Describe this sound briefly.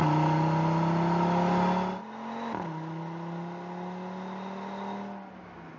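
Audi RS3's turbocharged five-cylinder engine accelerating.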